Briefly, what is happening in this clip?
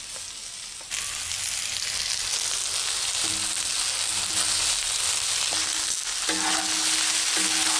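Meat, onions and peppers sizzling on a hot round steel griddle.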